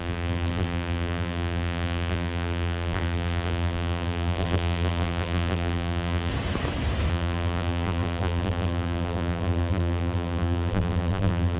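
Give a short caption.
Steady rain hissing on pavement and trees.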